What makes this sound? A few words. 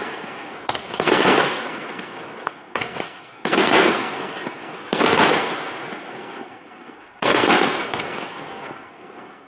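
firework cake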